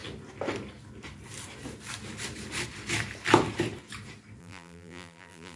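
Kitchen knife chopping napa cabbage on a cutting board: a quick, irregular run of crisp cuts through the leaves, each ending in a tap on the board, the loudest about three and a half seconds in, then fewer cuts.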